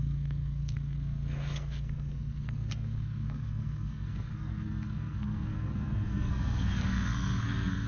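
An engine running steadily at a low, even pitch, with a few faint sharp clicks over it. The sound changes abruptly near the end.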